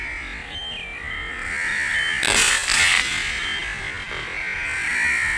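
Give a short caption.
Crows cawing repeatedly in the trees.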